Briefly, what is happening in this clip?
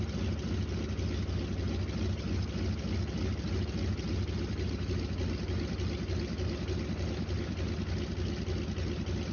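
Spartan Executive's nine-cylinder Pratt & Whitney R-985 Wasp Junior radial engine ground-running at a steady idle, its propeller turning and the aircraft standing still.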